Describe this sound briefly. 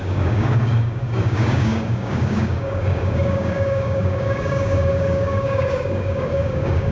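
London Underground 1992 stock train running through a tube tunnel, heard from inside the carriage.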